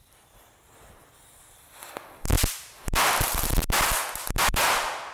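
A cluster of small foil-wrapped firecrackers going off: one sharp bang about two and a half seconds in, then a dense run of loud bangs and crackling for about two seconds before it dies away.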